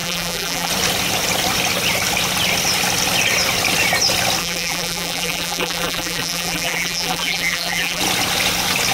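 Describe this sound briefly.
Water from a small artificial-rock garden waterfall fountain trickling steadily. Birds chirp over it.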